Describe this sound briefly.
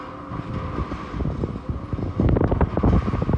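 Excavator with a demolition shear tearing into a steel conveyor gallery.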